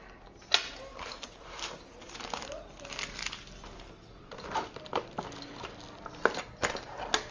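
Clear plastic packaging bag crinkling and rustling as hands work it open around a boxed pencil sharpener, with a few sharp clicks, one about half a second in and two near the end.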